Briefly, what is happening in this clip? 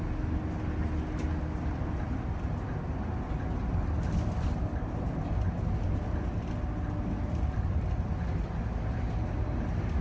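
Scania K280 city bus under way, heard from the driver's dashboard: a steady diesel engine drone with road and tyre noise.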